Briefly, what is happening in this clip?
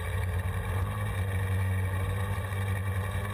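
Racing go-kart two-stroke engines running steadily, with slight rises and falls in pitch.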